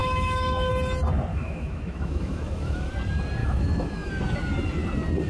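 A vehicle horn sounds steadily for about a second and a half, ending in a sharp thump, then a distant emergency siren wails, rising and falling in pitch. A heavy low rumble runs underneath throughout.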